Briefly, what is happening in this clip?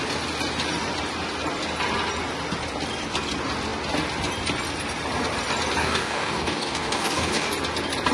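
Scrap-processing conveyor line running: a steady machinery hum under a constant dense clatter of broken engine metal rattling along the belts.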